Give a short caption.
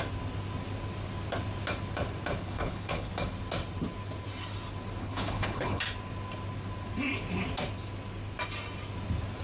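Heavy cleaver chopping marinated goose, meat and bone, on a chopping block.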